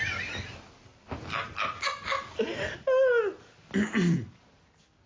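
A person laughing: a quick run of about four short laughs about one and a half seconds in, then a voice gliding downward in pitch about three seconds in, and a short vocal sound a second later.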